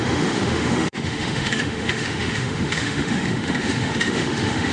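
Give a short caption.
Kubota 95 tracked rice combine harvester running under load while cutting and threshing rice: a steady diesel engine drone mixed with the noise of the cutting and threshing gear.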